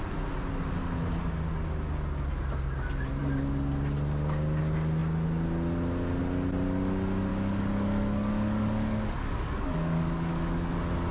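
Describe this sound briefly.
BMW E36 328is engine heard from inside the cabin, pulling through the gears.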